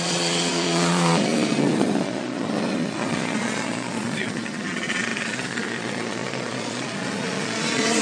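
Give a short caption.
KF2 kart's 125 cc two-stroke engine running hard around the circuit. Its pitch climbs and drops again and again, and it grows louder and fades as the kart comes past and moves away.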